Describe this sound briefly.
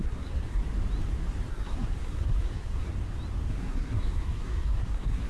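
Outdoor city ambience dominated by a steady low rumble.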